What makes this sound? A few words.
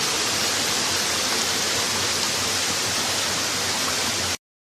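stream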